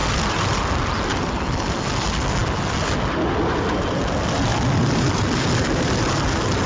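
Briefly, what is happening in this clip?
Loud, dense wall of rumbling noise with no clear pitch or beat from an experimental noise recording, holding steady throughout.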